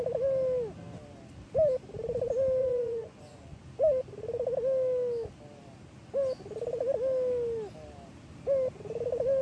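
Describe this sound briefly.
A male domestic ringneck dove (Barbary dove, "puter lokal") cooing over and over.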